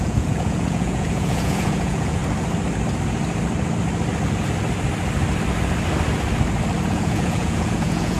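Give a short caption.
Small waves breaking and washing up a sandy beach, with wind buffeting the microphone and a steady low hum underneath.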